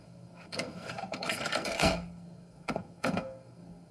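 Scattered plastic clicks and knocks from handling a Keurig coffee maker and pressing its buttons, the sharpest about one and a half seconds in; the machine does not start.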